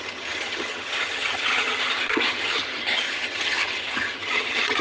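Puppies at play, giving a few short yips; the loudest comes a little over two seconds in, another near the end.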